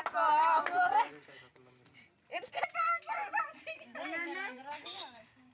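People talking, with a high-pitched voice like a child's among them; the speech drops away briefly about one and a half seconds in, then resumes, with a short click near the middle.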